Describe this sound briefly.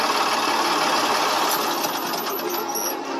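A truck's engine running with a rapid, even rattle, heard from a film soundtrack played back through speakers.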